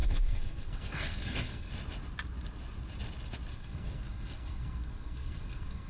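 A cast with a spinning rod: a loud rush of wind on the microphone as the rod swings out, then a single sharp click a little under two and a half seconds in, over a steady low wind rumble.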